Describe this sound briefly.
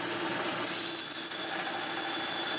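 Bandsaw with a half-inch blade running and cutting through a small wooden block, a steady machine hum under the rasp of the cut.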